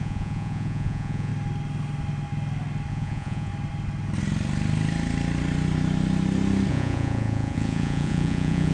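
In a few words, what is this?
garden tractor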